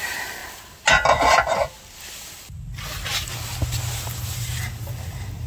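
Camp cooking gear being handled: a sharp metallic clink about half a second in that rings briefly, then a low steady hum under faint handling sounds.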